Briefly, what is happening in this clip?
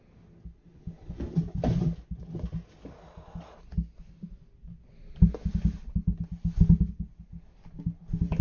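Hands handling an aluminium card briefcase on a tabletop: irregular knocks, thumps and rubbing.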